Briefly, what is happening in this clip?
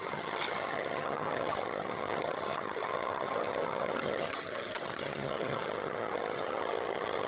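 Skateboard wheels rolling over rough asphalt, broken by sharp cracks of the tail popping and the board slapping down on landings, about a dozen times.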